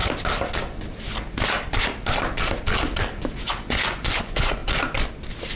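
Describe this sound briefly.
A deck of tarot cards being shuffled by hand.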